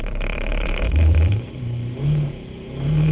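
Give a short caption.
Honda CRX's VTEC four-cylinder engine under hard driving.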